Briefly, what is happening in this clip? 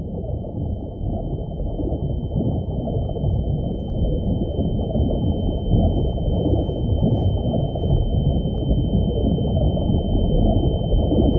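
Film sound-design drone: a low rumble that swells steadily louder.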